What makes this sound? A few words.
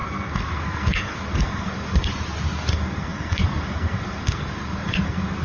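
clicks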